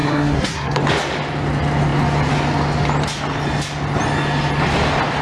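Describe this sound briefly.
Sawmill lumber-handling chain conveyors running: a steady machine hum under frequent clattering and knocking of boards and chains.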